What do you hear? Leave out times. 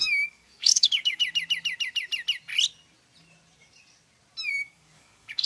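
Kapas tembak bulbul singing in full voice.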